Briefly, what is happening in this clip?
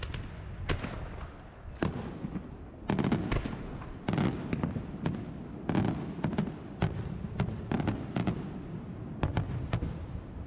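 Fireworks display: a rapid run of bangs and crackle from shells and ground batteries.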